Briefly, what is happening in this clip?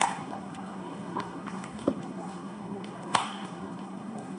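Gloved hands mixing raw chicken pieces in a thick mayonnaise sauce in a stainless steel bowl: soft wet squishing.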